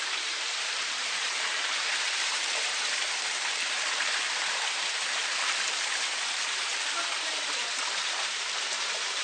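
Water cascading down an ornamental rockery into a koi pond: a steady, even rush of splashing water that does not let up.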